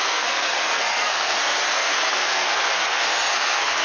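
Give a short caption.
Heavy rain falling steadily on trees, leaves and wet garden ground: a dense, constant hiss with no let-up.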